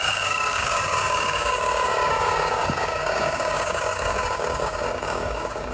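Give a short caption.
A few light clicks.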